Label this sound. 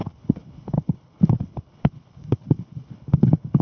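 knocking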